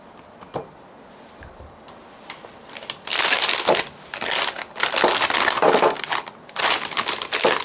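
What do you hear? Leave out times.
Crinkly wrapping being handled, with a few light clicks first.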